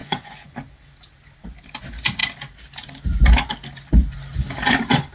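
Irregular clicks and knocks of small makeup items and containers being handled, picked up and set down, with a few heavier thumps about three and a half and four and a half seconds in.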